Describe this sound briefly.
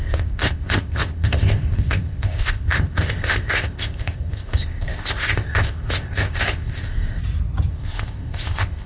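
Tarot deck being shuffled by hand, a long irregular run of quick card clicks and flicks.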